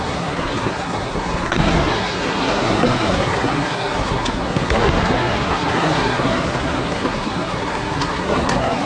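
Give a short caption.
Steady rushing of a shallow mountain stream running over stones.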